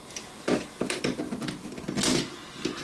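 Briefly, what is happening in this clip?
18650 lithium-ion cells being handled and pushed into a plastic battery compartment against its spring contacts.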